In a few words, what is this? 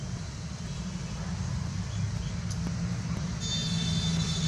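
rumble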